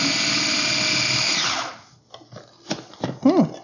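KitchenAid 3.5-cup mini chopper's motor running at speed, chopping garlic cloves, then cutting out just under two seconds in and spinning down with a falling whine. Light plastic clicks and knocks follow as the bowl's lid is taken off.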